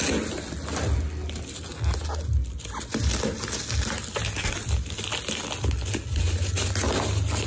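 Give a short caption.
Plastic bubble wrap being crinkled and pulled off a long wrapped tube: irregular crackling and rustling.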